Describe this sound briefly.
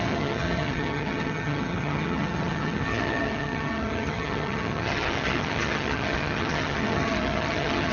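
Automatic horizontal hydraulic baler for shredded waste paper running, with a steady whine from its hydraulic power unit.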